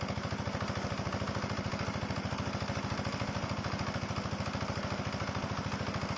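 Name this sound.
diesel engine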